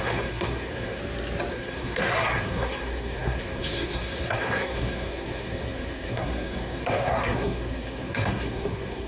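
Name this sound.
spatula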